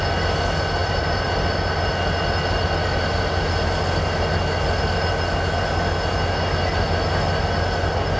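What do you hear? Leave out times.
Norfolk Southern diesel locomotives idling at a standstill.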